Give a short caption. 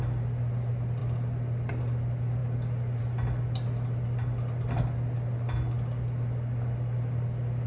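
A wooden spatula stirring thick cream sauce with shrimp in a nonstick frying pan, making scattered scrapes and light clicks against the pan, over a steady low hum.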